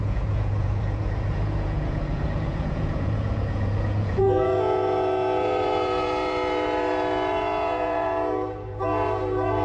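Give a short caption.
Semi truck diesel engine running, with a multi-chime train-style air horn sounded in long blasts.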